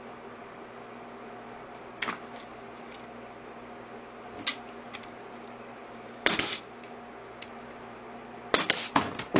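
Pneumatic nailer firing nails to toenail wooden boards together: single sharp shots about two, four and a half and six and a half seconds in, then a quick run of several near the end, over a steady fan hum.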